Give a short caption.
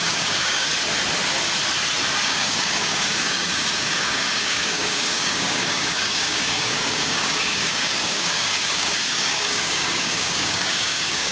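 Gas-fired engine fire on an aircraft fire-training prop burning with a steady rushing hiss of gas-fed flame.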